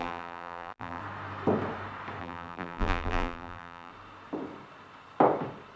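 A wooden door latch clicks as the door is handled, then shoes knock on a wooden plank floor at uneven intervals. There is a heavier thump about two and a half seconds in.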